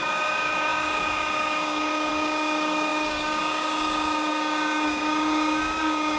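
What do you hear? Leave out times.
Fox Alien 65 mm trim router on a CNC machine running at high speed while milling a pocket in MDF: a steady high whine over cutting noise.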